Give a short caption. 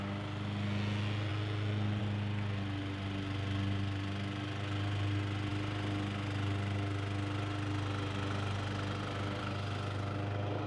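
Bob-Cat commercial 21-inch walk-behind mower's petrol engine running steadily at mowing speed as it cuts grass.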